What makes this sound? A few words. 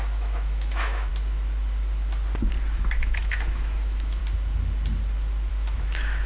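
computer mouse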